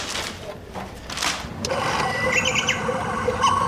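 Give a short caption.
Two short rustles.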